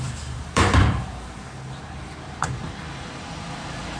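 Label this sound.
plastic case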